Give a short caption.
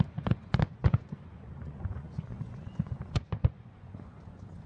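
Aerial fireworks shells bursting.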